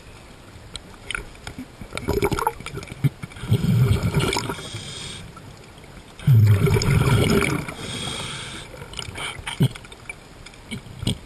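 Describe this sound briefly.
A diver's breathing underwater.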